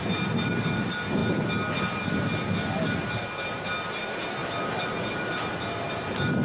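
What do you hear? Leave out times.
South Shore Little Joe 803, a 2-D-D-2 electric locomotive, moving along the track with a steady high whine from its electrical equipment over a rolling rumble.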